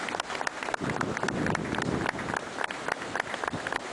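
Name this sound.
applause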